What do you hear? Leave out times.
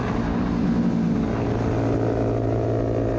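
Honda CBR250RR motorcycle engine running under way, heard from on board.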